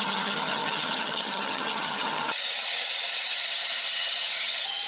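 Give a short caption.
Drill press running and drilling into the flange of a cast wheel hub, cutting fluid sprayed on the bit.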